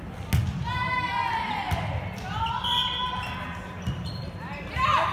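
Volleyball struck sharply on a serve about half a second in, followed by a couple of duller ball contacts as the rally goes on. High-pitched shouted calls from the players run through it, in a large gym.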